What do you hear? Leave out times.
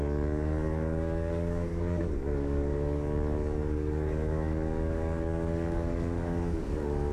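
Single-cylinder 200 cc sport motorcycle engine, a Bajaj Pulsar RS 200, heard from the rider's seat as it accelerates through the gears.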